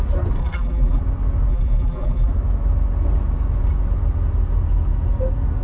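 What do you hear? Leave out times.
Steady engine and road noise inside a semi-truck's cab while driving on a highway: a constant deep rumble.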